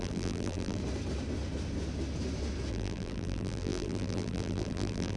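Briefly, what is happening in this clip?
Freight train of boxcars rolling past close by: a steady, loud rumble of steel wheels on the rails, with the clickety-clack of wheels over the track.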